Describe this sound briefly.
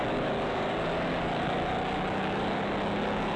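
Racing kart engine heard loud from on board at speed, its revs rising and falling through the corners.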